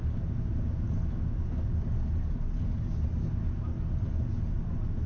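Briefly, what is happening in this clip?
Route bus under way, heard from inside the cabin: a steady low rumble of engine and road noise.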